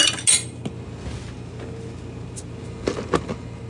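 Two sharp clinks of metal measuring cups against kitchenware within the first half second, then a few faint taps near the end.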